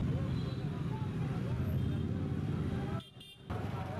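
Loud outdoor ambience of a crowd talking over road traffic, with short car horn toots. The sound briefly drops out near the end.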